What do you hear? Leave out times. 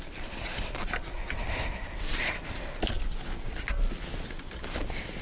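Handling noise of an infant car seat base being tightened onto a vehicle seatbelt: a handful of sharp plastic clicks and knocks, with the rustle of seatbelt webbing and clothing between them.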